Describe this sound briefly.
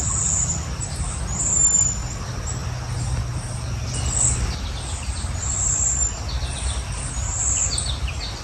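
Outdoor ambience.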